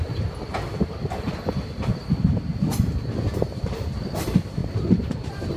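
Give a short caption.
Express passenger train running on the rails as it pulls out of the station, heard from on board. A steady low rumble carries irregular clacks and knocks from the wheels and couplings, over a faint steady high whine.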